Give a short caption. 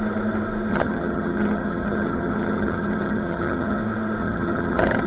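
Scooter engine running steadily at highway cruising speed, a constant hum that holds one pitch, with wind and road noise and a few brief knocks from bumps in the road.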